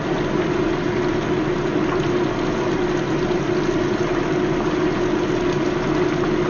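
Starch-coated chicken pieces sizzling and bubbling steadily in a pan of hot frying oil, with a steady low hum under it.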